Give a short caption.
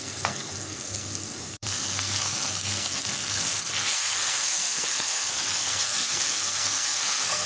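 Diced carrot, onion and tomato sizzling in oil in a non-stick frying pan as a spatula stirs them, with a few light scrapes of the spatula on the pan.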